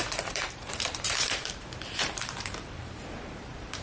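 Foil wrapper of a trading-card pack crinkling in a few short spells over the first two seconds, then quieter handling.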